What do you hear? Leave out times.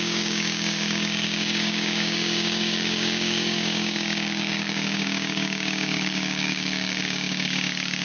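Garden tractor engine running steadily.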